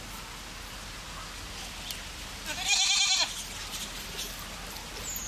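A goat kid bleating once, a short, high, quavering bleat about two and a half seconds in.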